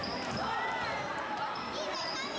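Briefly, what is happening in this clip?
A basketball dribbled on a hardwood gym floor during play, with players' and spectators' voices and shouts going on throughout, reverberating in a large gymnasium.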